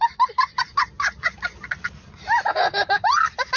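A young boy laughing hysterically: a fast run of short, high 'ha' sounds, about five a second, then high squealing whoops with sliding pitch in the second half.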